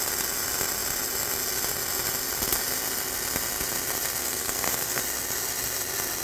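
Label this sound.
welding arc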